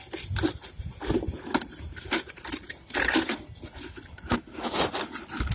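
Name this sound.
plastic bottle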